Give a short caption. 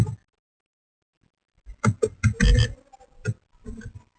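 Computer keyboard typing and mouse clicks: short clusters of sharp clacks with silent pauses between them, as a line of code is typed.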